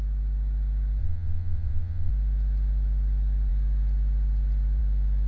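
A steady low hum, with a few pairs of faint computer-mouse clicks about halfway through.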